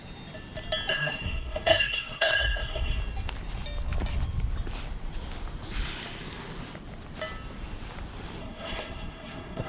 Wandern nach der Krummenalp
Wandern in Richtung Krummenalp und Restipass, noch fast eben, kein Aufstieg im Moment, Wetter ideal, nicht zu heiss und trocken